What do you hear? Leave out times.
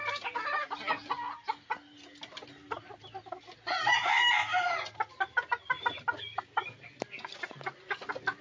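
Gamecock roosters crowing over and over, with clucking between the crows.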